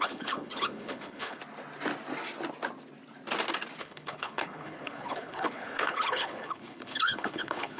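Cardboard boxes being shoved and wedged into a car's boot: repeated knocks and scrapes of cardboard, with short squeaks from cardboard rubbing on cardboard.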